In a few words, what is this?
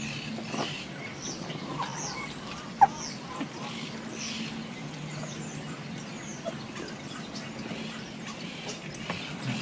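puppy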